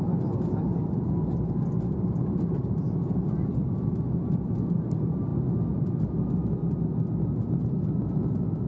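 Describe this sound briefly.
Airbus A330-300 jet engines heard inside the cabin over the wing, spooling up for takeoff.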